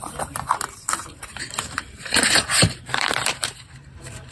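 Crinkly plastic herb pouch being picked up and handled, crackling in short bursts that are loudest past the middle.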